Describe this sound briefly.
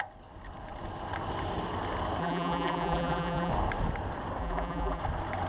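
Wind buffeting a bicycle-mounted action camera's microphone over steady road and traffic rumble while riding through city streets.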